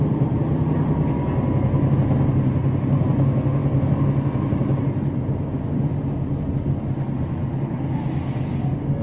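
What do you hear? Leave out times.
Inside a NABI 40-SFW transit bus.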